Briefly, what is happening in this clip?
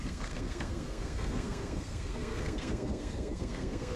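Mountain bike riding fast down a dry dirt trail: wind buffeting the action camera's microphone over a steady rumble of tyres on dirt, with the bike clattering over bumps.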